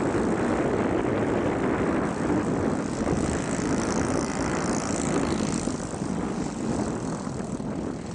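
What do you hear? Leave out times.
Radio-controlled model airplane's engine running with a steady high note.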